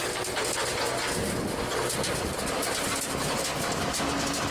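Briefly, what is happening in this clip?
Estrella Blanca tractor-towed compost windrow turner running along a compost row.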